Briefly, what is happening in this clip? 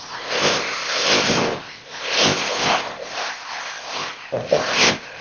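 Soft rustling of clothing fabric in several separate swishes as a jacket is put on and straightened.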